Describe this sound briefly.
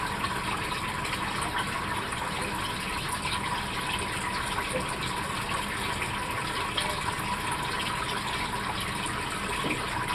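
Aquarium filter running: a steady rush and splash of water into the tank, with a thin steady tone under it.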